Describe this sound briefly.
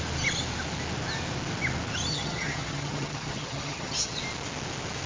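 Scattered short, high bird chirps over a steady outdoor background hiss.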